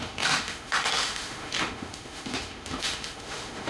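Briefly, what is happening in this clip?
Cardboard shipping box and its plastic and foil packaging being handled and opened by hand: irregular crinkling and rustling.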